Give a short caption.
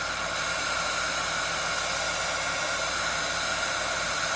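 Hand-held hot-air blower running steadily: an even rush of air with a constant motor whine.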